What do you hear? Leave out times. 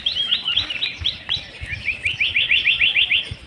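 Small birds chirping in quick repeated notes.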